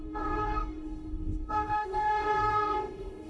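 Electric locomotive's air horn, a WAP-7, sounding from an approaching train in three blasts: the end of a long blast at the start, a short blast about half a second in, and a longer blast from about one and a half seconds in that fades out shortly before the end.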